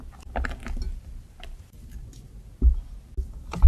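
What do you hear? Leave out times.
Kitchen handling sounds: a silicone spatula scraping and tapping in a glass bowl of mascarpone cream, with many sharp clicks.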